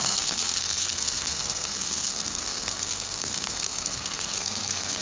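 Hot coconut oil sizzling steadily, with scattered crackles, as vermicelli-coated potato balls are lowered into the pan and begin to deep-fry.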